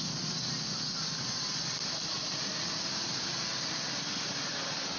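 Steady, high outdoor background hiss with a faint low hum under it, and one sharp click about two seconds in.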